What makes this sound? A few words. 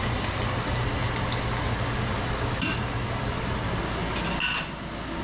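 cookware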